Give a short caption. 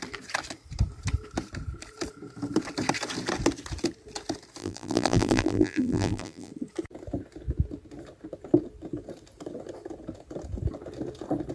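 Male racing pigeons cooing and shifting in wooden transport crates, with scattered light taps and clicks.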